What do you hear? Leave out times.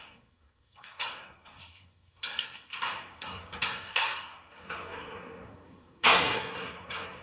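A series of sudden knocks and clunks, each ringing out and fading with room echo.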